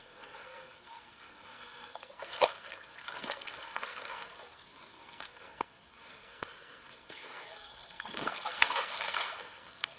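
A hooked carp splashing as it thrashes at the water's surface: two short splashes about two and a half seconds in, then a longer spell of splashing lasting about a second near the end.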